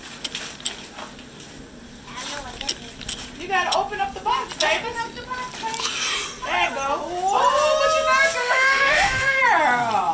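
High-pitched, wordless child's voice: short calls from about two and a half seconds in, then a long drawn-out call that rises and falls. Faint light rustling of a gift box and paper before the voice starts.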